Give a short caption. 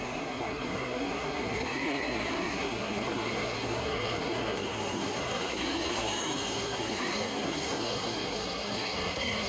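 New York City subway train moving through a station: a steady rumble with high wheel squeals coming and going.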